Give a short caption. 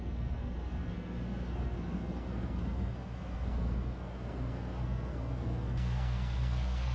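Hidea 60 hp four-stroke outboard motor running steadily as the boat moves, with water rushing along the hull.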